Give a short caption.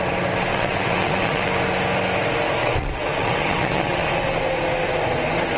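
Stock Mazda Miata's four-cylinder engine running on track, its pitch slowly falling and rising as the revs change.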